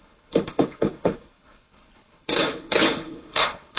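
Kick drum sample in FL Studio played live from a MIDI keyboard: a quick run of short hits about half a second in, a longer, noisier hit about two and a half seconds in, then a few single hits near the end.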